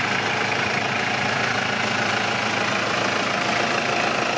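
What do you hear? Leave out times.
New Holland Boomer 40 compact tractor's diesel engine idling steadily.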